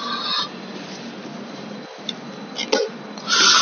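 Cardboard product box being handled and scraped while the tape sealing it is worked at: a faint scrape at the start, one sharp click about three seconds in, and a short rasping scrape just before the end.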